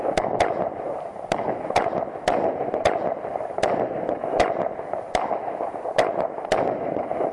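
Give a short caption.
Ground-launched firework battery firing a long series of shots.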